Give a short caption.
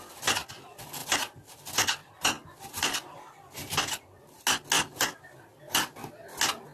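Kitchen knife slicing a raw potato straight on a stone countertop, each cut ending in a sharp click of the blade on the stone.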